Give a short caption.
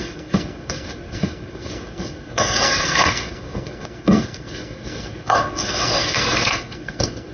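A metal spoon stirring raw shrimp in a stainless steel mixing bowl, coating them in dry spices and cornstarch for a marinade.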